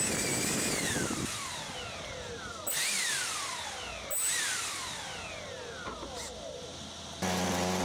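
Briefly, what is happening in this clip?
RC airboat's four 90 mm electric ducted fans whining and spinning down with falling pitch, with two short throttle blips.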